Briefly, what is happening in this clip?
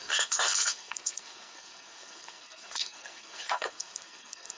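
Scattered sharp clicks and taps from a computer mouse and keyboard.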